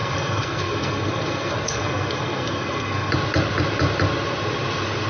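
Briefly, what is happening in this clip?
A wooden spoon stirs potato and asparagus in a stainless steel pot.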